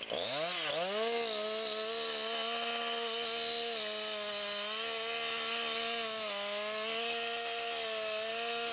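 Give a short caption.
Two-stroke chainsaw running at full throttle while cutting into a standing tree trunk.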